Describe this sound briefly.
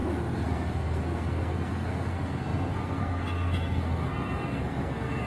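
Diesel engines of heavy earthmoving machinery, a backhoe loader among them, running steadily.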